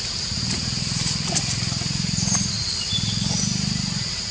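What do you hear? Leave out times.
Outdoor ambience.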